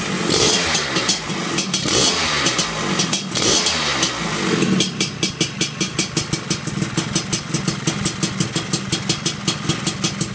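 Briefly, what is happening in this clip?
Lambretta scooter's TS1 225 kit two-stroke engine.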